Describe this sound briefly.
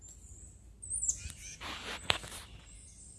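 Woodland songbirds singing.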